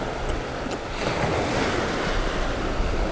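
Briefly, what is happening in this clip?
Surf washing up onto the beach, with wind buffeting the microphone.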